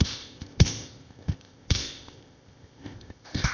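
Wooden pucks knocking sharply against a wooden tabletop board game as they are flicked, single knocks about half a second to a second apart, then a faster patter of clicks near the end.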